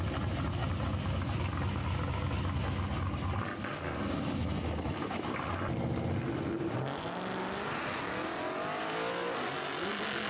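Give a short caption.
Chevy S-10 drag truck's carbureted engine revving hard in a burnout, the revs swinging up and down several times.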